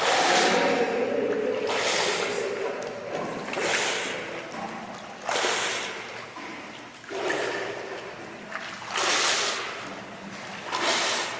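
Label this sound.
water splashing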